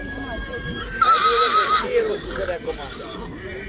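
A draft horse whinnying once: a loud, quavering call lasting under a second, starting a little after a second in.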